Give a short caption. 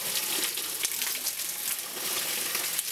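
Water spraying from a garden hose onto the fan and coil fins of an air conditioner's outdoor condenser unit during cleaning: a steady hiss and splatter.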